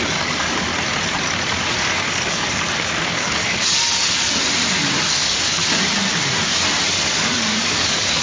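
Steady machinery noise with a strong hiss from a factory production line. About three and a half seconds in, the hiss steps up suddenly and stays louder.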